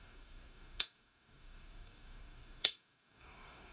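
Two sharp clicks, about two seconds apart: the implements of a Boy Scout pocket knife snapping into place against the backspring as they are worked open and shut.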